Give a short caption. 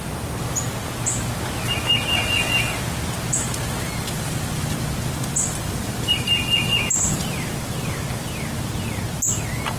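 Wild birds calling in a garden.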